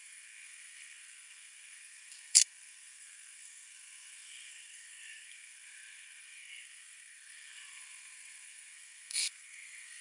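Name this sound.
clicks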